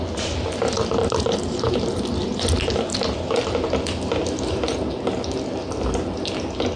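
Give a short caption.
Maine Coon kittens eating wet cat food from a shared dish: faint wet chewing and smacking clicks over a low steady hum.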